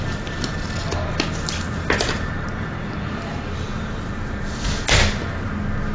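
Trading cards being handled and set down on a tabletop: soft rustling with a couple of light clicks, then one sharp tap about four and a half seconds in as a card is put down.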